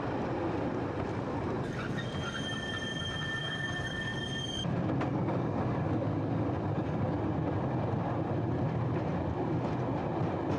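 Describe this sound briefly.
Vintage electric tram running on its track, heard from on board: a steady rumble of wheels on rails.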